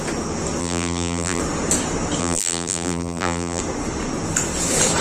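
Scattered small wet clicks and smacks of juicy watermelon flesh being torn apart by hand and eaten, the sharpest about two and a half seconds in, over a steady faint hiss.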